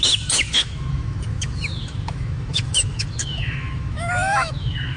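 Baby macaque eating a red fruit close up: loud sharp smacking clicks, four in the first second and a few more about three seconds in. Between them come thin high falling chirps and, about four seconds in, a short wavering squeak.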